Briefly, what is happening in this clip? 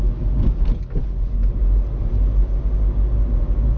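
Seat Ibiza's 1.6 TDI four-cylinder diesel engine running under way, with tyre noise from a wet road, heard from inside the cabin as a steady rumble whose engine pitch slowly rises and falls.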